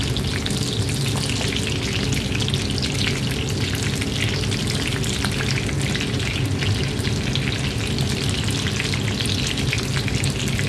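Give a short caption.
Chicken nuggets shallow-frying in olive oil in a frying pan: a steady, dense crackling sizzle, over a low steady hum.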